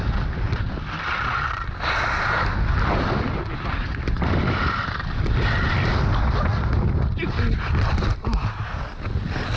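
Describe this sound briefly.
Wind buffeting a helmet-mounted action camera's microphone during a ski run, mixed with skis sliding and scraping over hard-packed snow.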